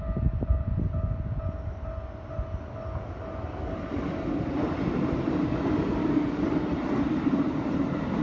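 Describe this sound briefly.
Japanese railway level-crossing bell ringing in a steady repeating ding while trains run over the crossing.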